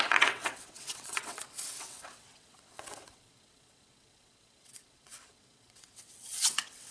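A deck of oracle cards being shuffled by hand: a quick run of papery flicks and slaps for about two seconds that trails off, then quiet, then a short card rustle near the end as a card is pulled from the deck.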